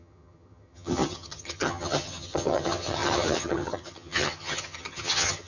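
Crumpled brown kraft packing paper crinkling and crackling as it is pulled out of a cardboard shipping box and opened out by hand, starting about half a second in.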